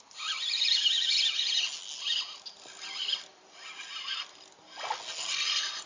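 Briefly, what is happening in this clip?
Irregular splashes, rustles and knocks of fishing with a spinning rod.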